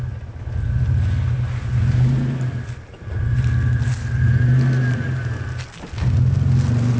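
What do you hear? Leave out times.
1998 Toyota Tacoma pickup's engine pulling in at low speed, rising and falling repeatedly as it is driven onto the campsite and maneuvered.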